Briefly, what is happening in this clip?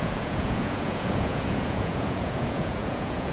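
Steady low rushing of wind on the microphone, even and unbroken.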